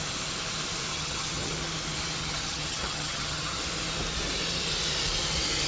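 Steam locomotive at a standstill, giving off a steady soft hiss of steam.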